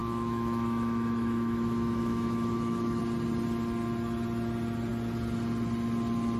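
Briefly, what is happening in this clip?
Hydraulic power unit of a scrap copper wire baler running steadily: a constant hum with a steady higher whine above it.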